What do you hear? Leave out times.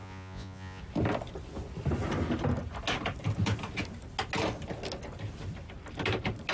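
Papers and photographs being shuffled and handled on a desk: a string of short, irregular rustles and knocks.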